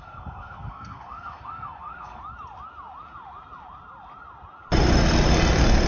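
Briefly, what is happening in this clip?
Emergency-vehicle siren wailing in a fast yelp.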